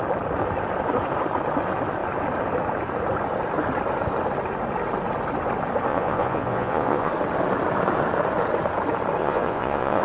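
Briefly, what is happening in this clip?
Muddy stream water flowing steadily, an even rushing sound that does not change.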